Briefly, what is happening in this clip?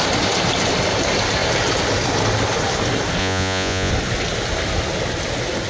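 Garden-pond fountain pump churning the water: a steady rush of splashing, gurgling water.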